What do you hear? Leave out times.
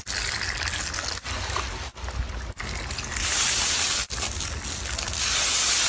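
Liquid sizzling and hissing on a hot stone slab under an enamel mug. The sound is loud and noisy and breaks off abruptly several times between takes.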